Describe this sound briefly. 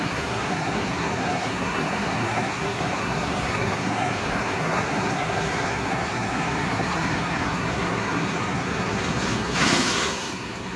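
Engine-driven machinery running steadily.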